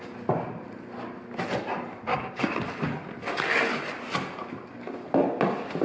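Golden retriever biting and tearing at a thin cardboard cereal box, making irregular rips, crunches and scuffs, with a longer ripping stretch a little past halfway and a few sharp tears near the end.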